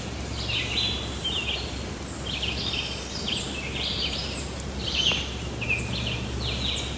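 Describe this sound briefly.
Birds calling in a leafy forest: many short, high chirps and calls overlapping without a break, over a low steady hum.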